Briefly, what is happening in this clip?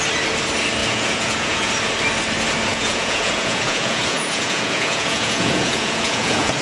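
A waste paper baler's steel slat feed conveyor running, with a steady, dense metallic clatter as it carries loose flattened cardboard up into the baler.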